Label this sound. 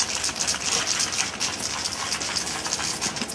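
spray paint can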